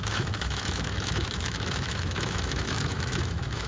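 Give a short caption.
Heavy rain drumming on a car's roof and windshield, heard from inside the moving car.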